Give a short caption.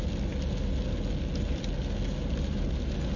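Steady road noise inside a moving car's cabin: engine drone and tyre hiss on a wet road.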